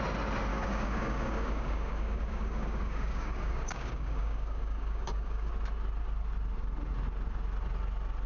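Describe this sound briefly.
Engine of an airport ground-support vehicle such as a baggage tug, running steadily and heard from close by.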